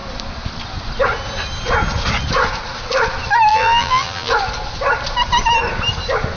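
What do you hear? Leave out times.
Several dogs barking repeatedly in play, with long, steady whining or howling notes now and then between the barks.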